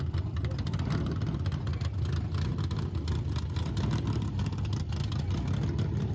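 Dirt modified race car engine running loud and steady through an open exhaust, a deep rumble with a rapid crackle, warming up for the heat race.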